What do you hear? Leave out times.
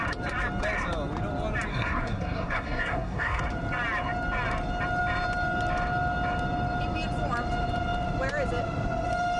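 An outdoor tornado warning siren sounding on one steady pitch, heard from inside a moving car over its road noise.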